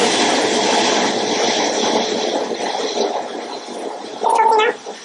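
A steady noise that slowly fades over about four seconds, then a domestic cat meows once, briefly, about four and a half seconds in.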